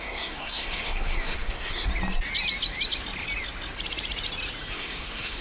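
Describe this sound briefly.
Early-morning chorus of many songbirds singing at once, with overlapping chirps and trills over faint outdoor background noise.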